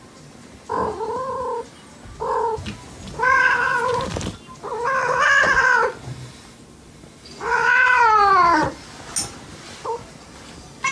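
Female cat in heat yowling: about six drawn-out calls, the longest and loudest about seven seconds in, rising and then sliding down in pitch. This calling is the sign of a queen in estrus.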